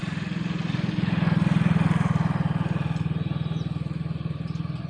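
A motor vehicle's engine running with a fast, even pulse, growing louder to a peak about two seconds in and then slowly fading.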